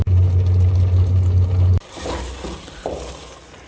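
Loud, steady low rumble of a gas burner on high flame under a pot of boiling greens. About two seconds in it cuts off abruptly, and a wooden spoon scrapes and knocks a few times as it mashes the cooked saag in an aluminium pressure-cooker pot.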